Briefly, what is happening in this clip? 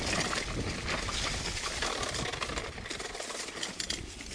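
Mountain bike descending a dirt singletrack, heard from a camera mounted on the bike or rider: steady wind rush buffeting the microphone over the noise of knobby tyres rolling through dirt and dry fallen leaves.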